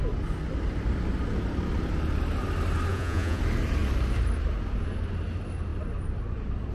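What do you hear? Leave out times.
City street traffic.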